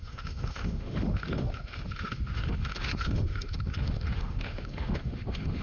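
Thumps and clicking rattles of a GoPro strapped to a running kelpie, its strides jolting the camera mount, in a rapid, uneven stream.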